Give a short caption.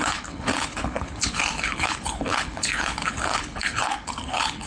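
Frozen passion fruit pulp coated in buckwheat grains being bitten and chewed close to the microphone: a dense run of crisp crunches and crackles. Between bites the loose grains rattle as the frozen chunk is pressed into the dish of buckwheat.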